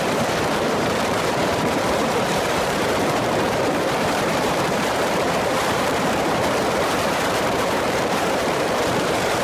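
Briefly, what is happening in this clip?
Onboard sound of a Peugeot racing prototype at speed on track: the engine running hard under heavy wind rushing over the microphone, a loud, steady, dense noise with no breaks.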